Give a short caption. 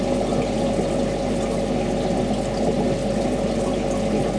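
Aquarium water trickling steadily, with a steady hum underneath.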